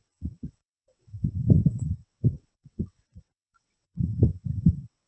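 Irregular dull low knocks and thumps, a few at a time, heaviest about one and a half seconds in and again near four and a half seconds in.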